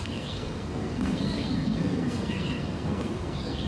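Wild birds chirping, short high calls repeating over a steady outdoor hiss, with a faint low wavering sound in the middle.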